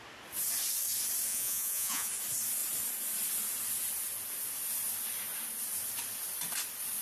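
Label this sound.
spray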